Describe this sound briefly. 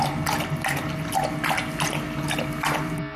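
A dog lapping water from a stainless steel bowl.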